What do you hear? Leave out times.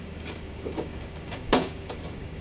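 Sharp plastic clicks and snaps as the plastic back cover of a flat-screen TV is pried loose along its edge with a flat screwdriver, its clips popping free.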